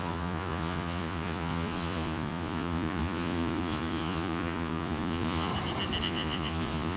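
Wind rushing over the microphone at a lakeshore, with a steady high-pitched whine throughout. A quick run of about eight chirps comes a little past the middle.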